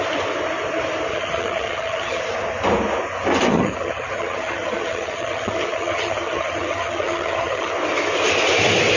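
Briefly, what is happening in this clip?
Lead-acid battery plates being handled and stacked, with scattered sharp clacks and knocks over a steady workshop hum.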